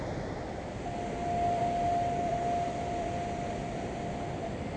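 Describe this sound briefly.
Kuntala Waterfall on the Kadam river, muddy floodwater rushing over the rock ledge in a steady, dense wash of sound.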